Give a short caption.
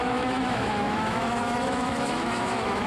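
Several race car engines revving hard and changing gear together, their notes rising and falling over one another as a pack of touring cars races on a dirt track.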